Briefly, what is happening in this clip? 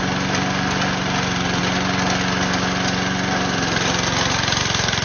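Small gasoline engine of a remote-control tracked crawler lawn mower running steadily as the mower drives about, its level rising and falling a little.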